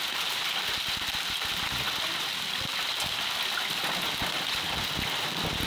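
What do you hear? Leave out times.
Hail and heavy rain pelting down.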